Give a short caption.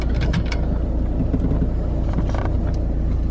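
Steady low rumble of a car's engine and tyres heard from inside the cabin while driving at town speed, with a few faint clicks.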